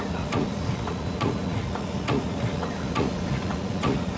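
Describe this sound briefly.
CNC torsion spring machine coiling 1.5 mm wire into simple torsion springs.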